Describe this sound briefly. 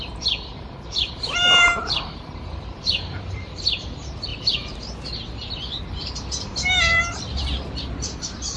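Stray tabby cats meowing again and again, about eight separate meows spread out.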